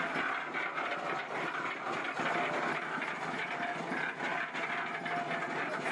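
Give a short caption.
Concrete mixer's engine running steadily, its drum turning with water and detergent inside.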